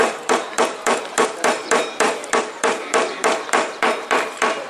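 A hammer striking in quick, even blows, about four a second, that stop near the end.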